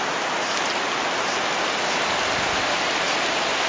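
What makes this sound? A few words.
ocean surf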